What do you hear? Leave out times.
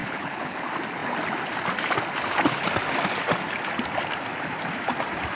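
Shallow rocky creek running steadily over stones.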